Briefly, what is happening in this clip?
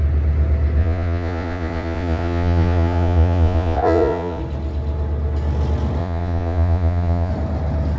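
Diesel locomotive passing close by at low speed, its engine throbbing heavily with an even pulse as it hauls passenger coaches.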